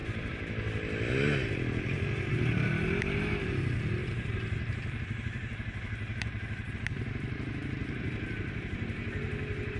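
Suzuki KingQuad ATV engine idling steadily, with another off-road vehicle's engine revving up and down between about a half and three and a half seconds in. A few sharp ticks are heard.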